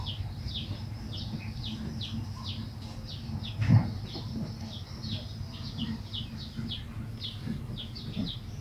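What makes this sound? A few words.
bird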